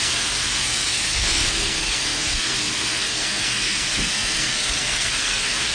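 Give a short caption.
Several model trains running on sectional track.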